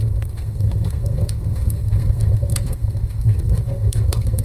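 Background ambience: a steady low rumble with scattered, irregular light ticks.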